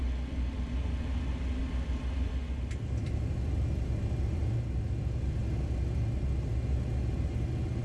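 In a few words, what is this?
jet engine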